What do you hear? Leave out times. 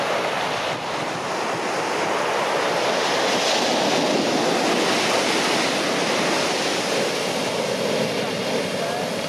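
Heavy shore-break waves crashing and washing up the beach, a continuous rushing roar that swells and eases several times as sets break.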